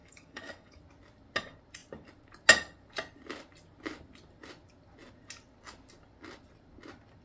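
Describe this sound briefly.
Close-up chewing and biting of food, with many sharp, crunchy clicks.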